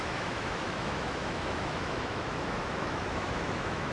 waves of Nida, strong surf
waves of Nida sea and water sounds